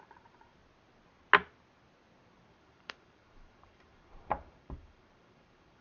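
Close-up handling sounds from thread wrapping on a bamboo fly rod guide: a faint rustle of thread, then one sharp click about a second in, the loudest sound, a short thin tick, and a few lighter taps near the end.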